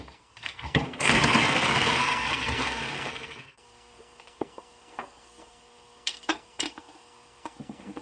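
Corded jigsaw cutting a circle out of a wooden board: a few knocks, then the saw running through the wood for about two and a half seconds until the sound cuts off suddenly. After that a faint steady hum with scattered small clicks as a screw is turned by hand with a screwdriver.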